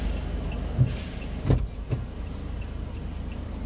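A car's engine idling with a steady low rumble, heard from inside the cabin, with a few short knocks about one and two seconds in.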